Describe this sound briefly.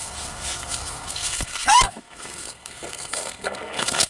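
Rustling of dry leaves and a low rumble on the microphone while walking on a creek bank.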